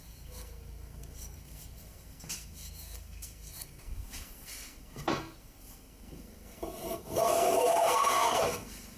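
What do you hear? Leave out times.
A dovetail joint being knocked together.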